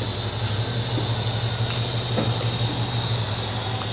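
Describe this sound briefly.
Loaded semi truck's diesel engine running as the truck creeps forward.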